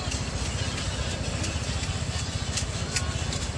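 A steady low mechanical rumble, like an idling engine, with faint scattered clicks above it.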